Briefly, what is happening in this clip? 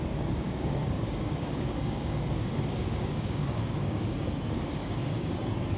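Helicopter flying low overhead, a steady rotor and engine drone.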